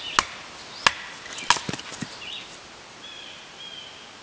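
Three sharp chopping strikes on wood, evenly spaced about two-thirds of a second apart, in the first two seconds. Faint bird chirps follow.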